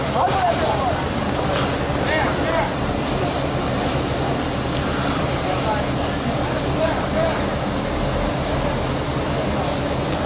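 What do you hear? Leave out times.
A fire engine's engine running steadily with a low hum, and faint voices now and then.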